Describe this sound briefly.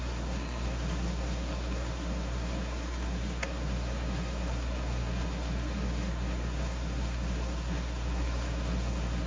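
Steady electrical mains hum with hiss. This is the noise of the transfer of a silent film, which carries no recorded sound of its own.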